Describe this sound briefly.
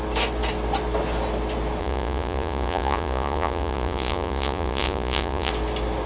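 Scattered light clicks and taps from a Cobra mobile CB radio being handled and turned in the hands, over a steady electrical hum.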